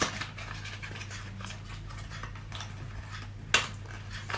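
Cardboard carton being opened and a plastic tube slid out of it: soft rustling with a few light clicks, the sharpest a little before the end, over a steady low hum.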